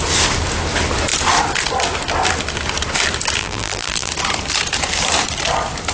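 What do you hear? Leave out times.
Dry crinkling and rustling with many small sharp clicks, from a Swiffer duster being rubbed over dogs' fur to strip off sticky burs.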